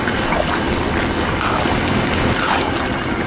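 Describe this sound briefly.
Steady rushing noise of the gas burner heating a large pan of curry.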